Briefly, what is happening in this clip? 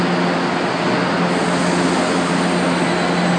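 São Paulo Metro Line 1 subway trains in an underground station.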